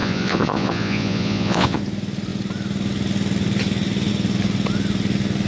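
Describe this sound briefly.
A small engine or motor running steadily with a low hum.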